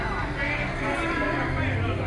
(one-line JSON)
{"title": "鼓山區惠安里, Kaohsiung City - soundwalk", "date": "2014-05-21 18:27:00", "description": "walking on the Road, Traffic Sound, Various shops voices\nSony PCM D50+ Soundman OKM II", "latitude": "22.62", "longitude": "120.27", "altitude": "7", "timezone": "Asia/Taipei"}